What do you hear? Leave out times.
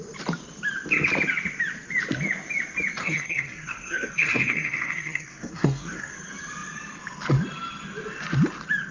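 Birds singing repeated phrases of quick notes that fall in pitch, over a steady high-pitched insect drone, with scattered faint clicks.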